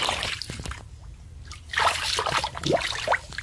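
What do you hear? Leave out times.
Legs and hands moving through shallow muddy water and mud, sloshing and squelching in irregular bursts with short pauses between.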